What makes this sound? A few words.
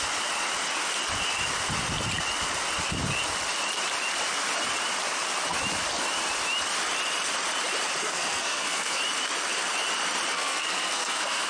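stream water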